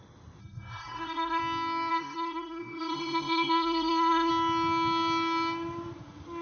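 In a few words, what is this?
train horn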